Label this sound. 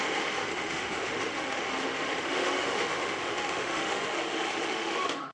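blender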